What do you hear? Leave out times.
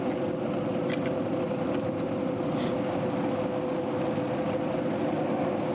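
A steady machine hum with one constant tone, with a few faint clicks of carburetor parts being handled.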